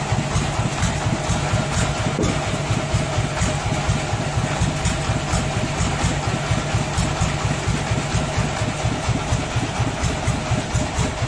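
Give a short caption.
An engine running steadily at an even speed, with a fast, regular pulsing beat under a constant hum.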